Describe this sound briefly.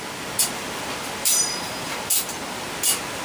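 Sharp clinks.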